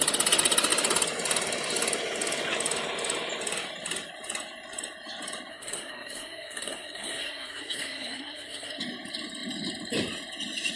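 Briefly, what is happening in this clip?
Diesel engines of a farm tractor and an excavator running. The first part is irregular and rattly; after an abrupt change a steadier low engine hum takes over.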